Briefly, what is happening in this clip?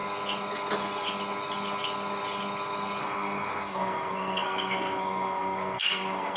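A metal hand tool and coil wire click and scrape against a ceramic hotplate plate as a heating coil is pressed into its grooves.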